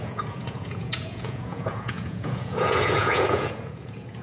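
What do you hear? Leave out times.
Close-up biting, chewing and sucking on juicy fresh pineapple, with many short wet smacking clicks.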